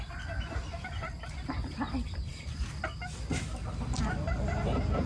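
Chickens clucking in short scattered calls, with a sharp click about three and a half seconds in.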